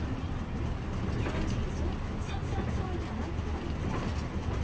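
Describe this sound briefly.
Cabin noise inside a moving city town bus: steady engine and road rumble.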